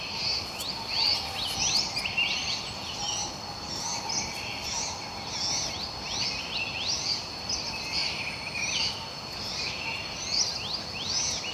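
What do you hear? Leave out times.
A dense chorus of forest birds gives quick, repeated chirping calls throughout, over a steady high drone of insects.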